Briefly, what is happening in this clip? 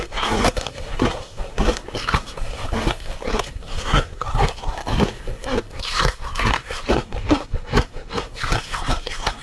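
Refrozen foam ice being bitten and chewed: a dense, brittle crunching and crackling as the frozen foam breaks between the teeth.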